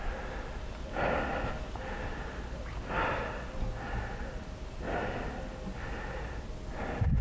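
A person breathing heavily close to the action camera's microphone, one breath about every two seconds, over a low steady rumble. A low thump comes near the end.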